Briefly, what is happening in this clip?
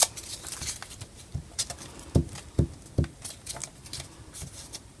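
Paper scraps being handled and glued into a composition notebook: rustling and rubbing as the pieces are pressed flat onto the page.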